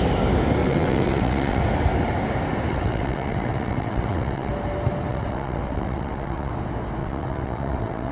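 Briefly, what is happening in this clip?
Class 730 Aventra electric multiple unit running through the station without stopping.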